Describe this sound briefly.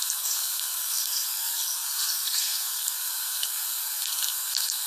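Great spotted woodpecker pecking at sunflower seeds on a feeder tray: scattered sharp taps and clicks.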